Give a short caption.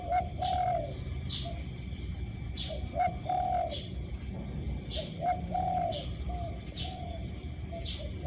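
Spotted dove cooing.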